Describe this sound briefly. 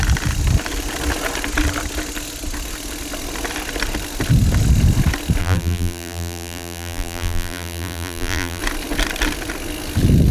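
Mountain bike rolling along a dirt singletrack trail: tyre noise with scattered knocks and rattles from the bike over bumps.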